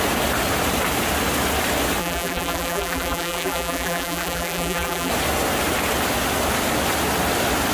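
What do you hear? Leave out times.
Heavy rain falling steadily on a flooded paved courtyard, with streams of water pouring off the edge of an overhead roof.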